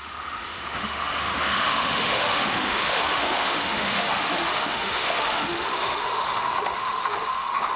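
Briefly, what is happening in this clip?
Alstom Coradia LINT 81 diesel multiple unit running over the level crossing.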